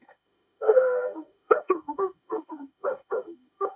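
A telephone caller's voice coming over the phone line, thin and indistinct. It starts about a second in with a drawn-out "uh", then runs on in short spoken syllables.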